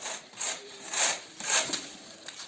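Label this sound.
trowel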